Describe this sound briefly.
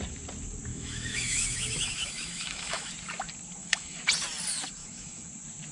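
Baitcasting fishing reel being cast and reeled.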